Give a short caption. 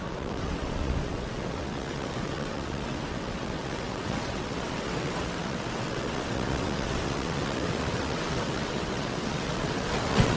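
Sea surf breaking and washing in continuously, with wind buffeting the microphone.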